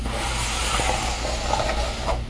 Sound effects > Human sounds and actions
Brushing Hair
Brushing through tangled hair recorded on my phone microphone the OnePlus 12R
hair, brushing, tangle, brush, brushing-hair